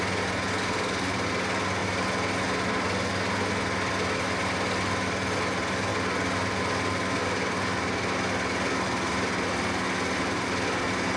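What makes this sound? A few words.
film projector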